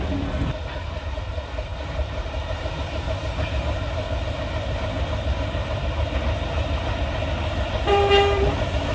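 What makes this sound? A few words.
steam train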